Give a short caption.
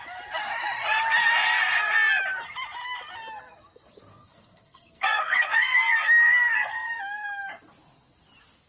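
Roosters crowing again and again, about six long crows in turn, some of them overlapping one another.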